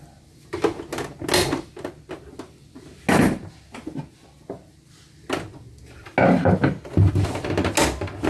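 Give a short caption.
Plastic housing of a portable CNY embroidery machine being unscrewed and prised open with a screwdriver: stretches of scraping broken by many sharp clicks and knocks of plastic.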